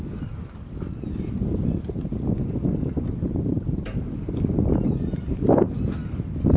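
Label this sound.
wind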